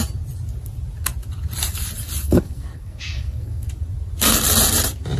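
Sewing thread drawn through the punched holes of paper pages: a short rasping hiss about two seconds in and a longer one of about a second near the end, with light taps and rustles of the paper being handled.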